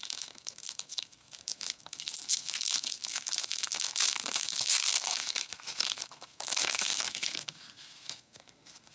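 A Pokémon booster pack's foil wrapper being torn open and crinkled: dense crackling and ripping that dies down about seven and a half seconds in, leaving a few faint clicks.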